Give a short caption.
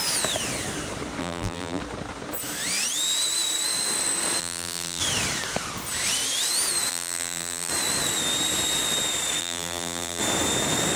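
Four 90 mm electric ducted fans of a 12,000-watt RC airboat running at high power: a loud rushing whine with a high steady tone.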